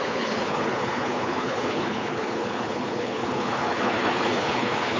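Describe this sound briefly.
Steady rushing hiss of steam pouring off a boiling hot-spring pond.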